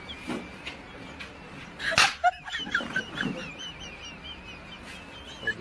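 High, warbling bird-like chirping that goes on almost without a break, with a loud sudden sound about two seconds in.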